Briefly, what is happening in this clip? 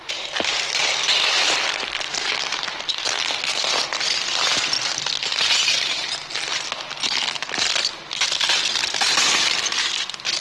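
Dense crackling and crinkling noise, full of tiny clicks.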